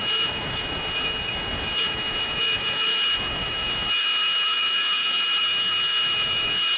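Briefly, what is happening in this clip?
Wood lathe running with a steady high whine, turning a small spalted maple piece.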